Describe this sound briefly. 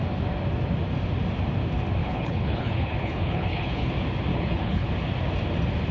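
Steady running noise of a high-speed train at about 200 km/h, heard from inside the carriage: an even low rumble of wheels on rails with a fainter hiss above it.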